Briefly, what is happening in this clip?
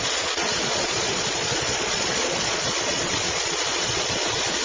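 Horizontal band sawmill blade cutting lengthwise through a large green ironwood log: a steady, loud hiss of the blade in the wood.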